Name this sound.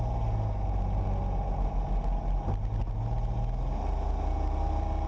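UTV engine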